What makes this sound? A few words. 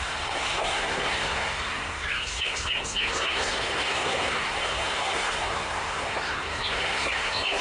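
birds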